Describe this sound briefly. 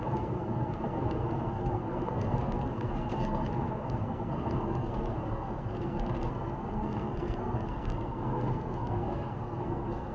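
Car cruising at highway speed, around 110 km/h: steady tyre and engine noise heard from inside the cabin.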